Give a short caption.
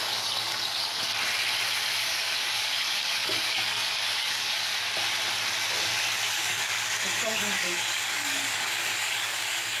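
Pomfret fish shallow-frying in hot oil in a pan.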